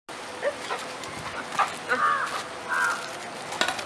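A dog giving two short, high-pitched yelps about two and three seconds in, over steady outdoor background noise with a few sharp clicks.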